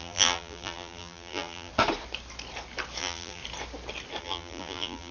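Close-up chewing of heavily breaded fried shrimp: soft, irregular crunches of the batter, with the sharpest bites about half a second and one and a half seconds in.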